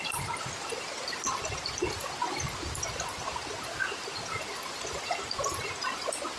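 Shallow river running over small rocky rapids: a steady, faint rush of water.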